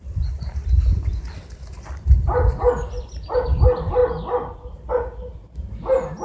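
A puppy making short whimpering yelps, repeated several times half a second in runs, with low rumbling underneath.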